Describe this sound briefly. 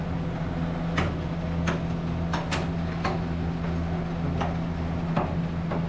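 A gutter-chain barn cleaner running: its belt-driven drive unit hums steadily while the chain drags through the manure gutter with scattered clanks and clicks.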